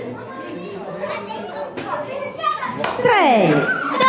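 Children's voices chattering in a hall, then from about three seconds in loud, repeated cries that swoop down in pitch.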